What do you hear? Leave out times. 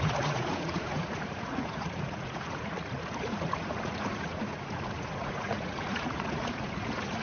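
Wind rushing steadily.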